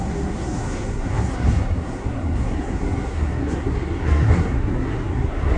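Keio 8000 series train running through a subway tunnel, heard from inside the car: a steady low rumble of wheels and running gear.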